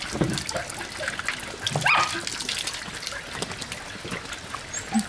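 Water running from a garden hose and splashing onto a wet concrete floor as puppies are bathed. One short rising puppy whine comes about two seconds in.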